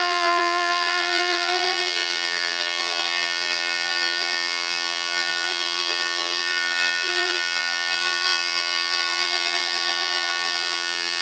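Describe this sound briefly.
Handheld high-speed rotary tool running with a steady high whine as it trims the excess fiberglass flange off a fresh layup.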